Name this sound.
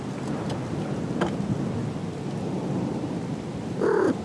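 cat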